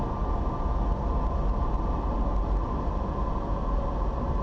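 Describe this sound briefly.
Car cabin noise while driving at steady speed: a constant low rumble of tyres and engine, with a steady hum running through it.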